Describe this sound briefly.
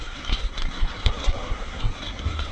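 Off-road go-kart's small engine, driving through a torque converter, running at speed with a dense, steady noise.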